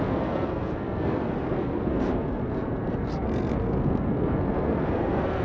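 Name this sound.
wind noise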